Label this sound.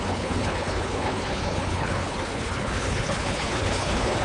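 bus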